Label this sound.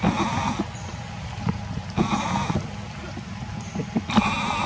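monkey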